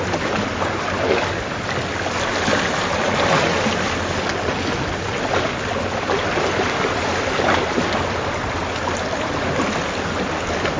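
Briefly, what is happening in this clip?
Small ocean waves lapping at the shore: a steady wash of water with many little splashes and trickles, no big breakers.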